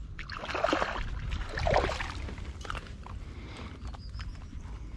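Small hooked fish splashing at the surface twice, about a half and one and a half seconds in, as it is reeled up to a kayak and lifted from the water, with scattered light clicks over a steady low rumble.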